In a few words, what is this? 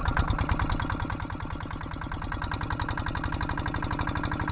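boat engine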